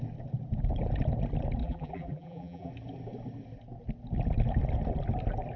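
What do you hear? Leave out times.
Scuba diver's regulator exhaust bubbles, heard underwater.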